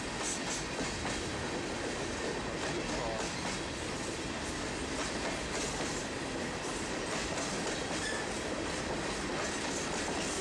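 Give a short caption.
Empty CSX coal train's open-top hopper cars rolling past, a steady rumble of steel wheels on the rails.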